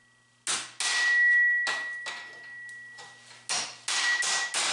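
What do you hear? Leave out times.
Steel body hammer striking a sheet-steel patch panel clamped over a wooden and steel hammer form, bending its wheel-arch flange down over the buck.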